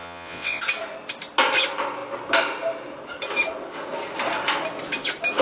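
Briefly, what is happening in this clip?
Phillips screwdriver working the screws out of a kerosene heater's metal top lid: irregular metallic clicks, scrapes and light clinks, with a faint ringing of the sheet metal.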